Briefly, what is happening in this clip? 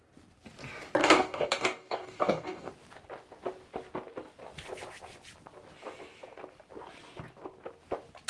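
Scattered knocks and clatter of things handled at a bathroom sink.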